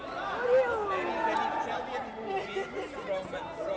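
Indistinct chatter of several voices in a sports hall, with a few faint clicks.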